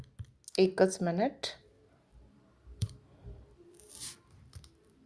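A woman's voice says a single word, then a quiet small room with a few faint clicks and a brief soft hiss.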